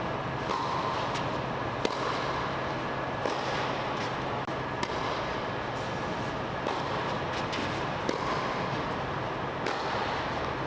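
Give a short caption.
Tennis baseline rally on clay.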